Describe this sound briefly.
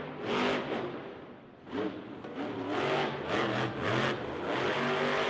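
Earthshaker monster truck's engine revving hard several times, its pitch rising and falling with each burst of throttle.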